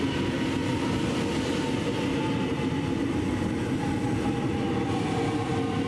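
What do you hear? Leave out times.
X'trapolis electric multiple-unit train pulling into a station platform: steady rolling and running noise of the carriages going past, with a whine that falls slowly in pitch as the train slows.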